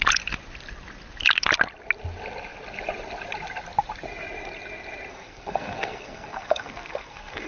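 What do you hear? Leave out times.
Underwater sound through a camera held below the surface.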